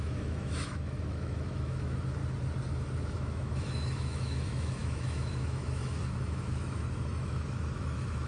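BNSF double-stack freight train and its diesel locomotives rumbling low and steady as the train slows to tie down, with a brief hiss about half a second in.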